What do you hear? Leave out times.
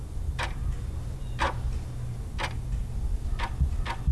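Clock ticking steadily, with sharp, evenly spaced ticks over a low steady hum.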